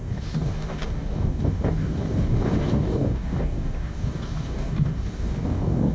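Wind rumbling unevenly on the camera microphone, over faint water noise along the hull of a Yamaha 24 sailboat making slow way in light wind.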